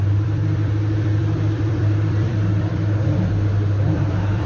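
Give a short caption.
Koenigsegg Agera RS Naraya's twin-turbo V8 idling with a steady low note, revved in short sharp blips.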